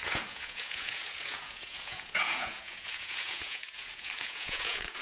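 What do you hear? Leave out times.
Plastic packaging film around a parcel crinkling and crackling as it is pulled, cut and torn open by hand, in irregular rustles with sharp crackles.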